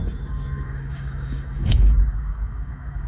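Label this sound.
clicks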